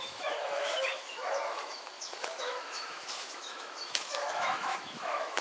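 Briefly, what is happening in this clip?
Several dogs barking with overlapping voices, likely hounds working through the woods, with a few sharp snaps of brush or twigs close by.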